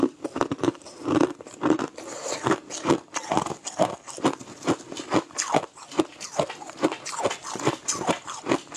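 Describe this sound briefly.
Crunching and chewing bites of a frosty chunk of frozen shaved ice, steady and rhythmic.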